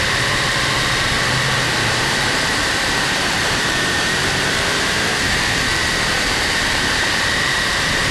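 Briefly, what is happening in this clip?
Dirt modified race car's big-block Chevrolet V8 running hard on track, heard from an onboard camera. It is very loud and steady, with little rise or fall.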